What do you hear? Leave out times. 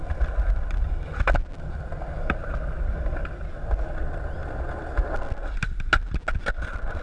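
Skateboard wheels rolling on concrete: a steady low rumble with scattered clacks and knocks from the board and wheels, heard through a helmet-mounted camera.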